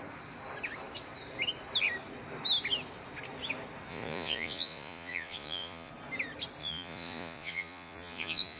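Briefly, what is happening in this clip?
Gray catbird singing.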